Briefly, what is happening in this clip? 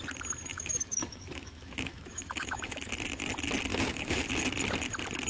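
Bicycle rattling and jolting over a rough trail, many quick knocks and clatters, with a thin, high, steady squeal running throughout.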